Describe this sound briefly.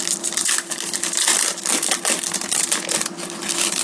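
A trading card pack's shiny wrapper being torn open and crinkled by hand.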